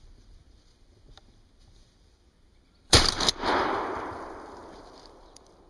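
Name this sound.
gunshot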